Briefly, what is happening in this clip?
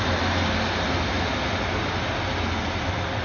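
Diesel multiple unit running close by.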